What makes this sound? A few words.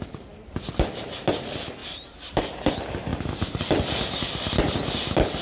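firecracker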